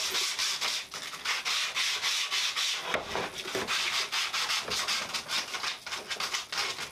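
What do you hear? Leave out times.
Hand-sanding the wooden rails of a router sled.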